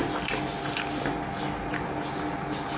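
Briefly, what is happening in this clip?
Close mouth sounds of a person eating rice and fish curry with his fingers: scattered wet chewing clicks and lip smacks.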